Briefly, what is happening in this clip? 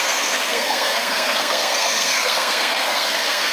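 River water running steadily.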